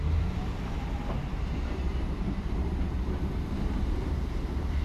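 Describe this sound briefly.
Volvo tracked excavator running steadily as it tears down a brick building.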